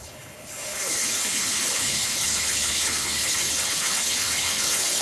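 Torch of a CNC gantry cutting machine cutting steel plate: a loud, steady hiss that starts about half a second in.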